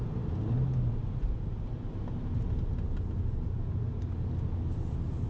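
Inside the cabin of a Fiat Punto with a 1.4-litre naturally aspirated engine, driving at a steady pace: a low, even engine drone and road rumble with a light hiss from the tyres on wet tarmac.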